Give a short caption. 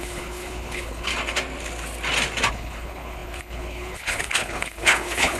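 Caterpillar hydraulic excavator running with a steady hum that dips off briefly now and then, while its bucket presses down on an uprooted tree's root ball. Many sharp cracks and snaps come from roots and wood splintering.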